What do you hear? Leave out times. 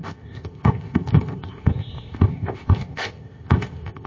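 Basketball dribbled hard on asphalt.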